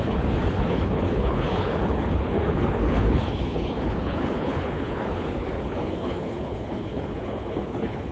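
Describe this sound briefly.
Class 6400 diesel-electric freight locomotive pulling away, its engine running hard with a low drone and slightly rising whine tones.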